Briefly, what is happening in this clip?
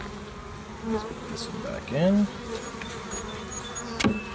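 Honeybees buzzing in a steady hum around an open hive.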